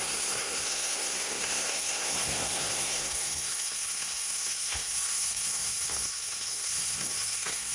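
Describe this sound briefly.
A thick beef burger patty sizzling on a charcoal kamado grill grate.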